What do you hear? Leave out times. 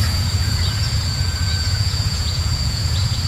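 Insects singing in a steady, high-pitched drone over a low rumble of wind on the microphone.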